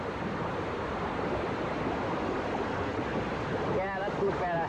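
Steady rush of water and wind around a 470 sailing dinghy under way, with wind noise on the microphone. A brief voice sounds twice near the end.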